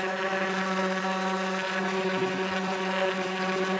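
Electric random orbital sander running steadily while sanding a wooden picture frame, a constant even hum that does not change in pitch.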